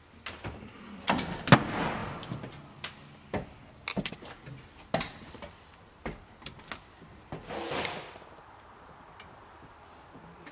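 Wooden pull-down attic ladder knocking and creaking as someone climbs it: a string of sharp knocks, with a longer scraping creak about a second in and another past the middle.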